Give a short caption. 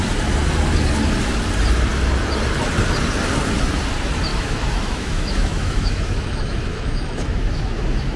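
City street traffic on wet pavement: a steady hiss of tyres and a low engine rumble from passing cars.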